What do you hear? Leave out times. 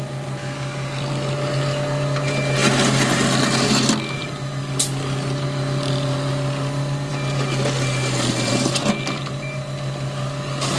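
CAT 259D compact track loader's diesel engine running steadily while the machine pushes and spreads gravel. The bucket scrapes through the gravel in three loud rasping bursts, and faint short beeps repeat at times.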